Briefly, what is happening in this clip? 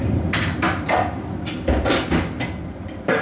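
Stainless-steel pot and cookware clattering on a gas hob as the pot is lifted off the burner grate.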